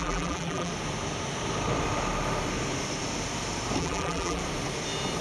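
Rotary sole injection moulding machinery running with a steady, dense drone and a low hum. Faint high-pitched beeps start near the end.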